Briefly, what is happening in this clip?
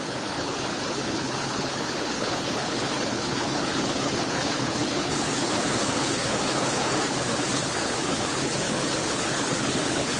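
Floodwater rushing down a street as a torrent, mixed with heavy rain.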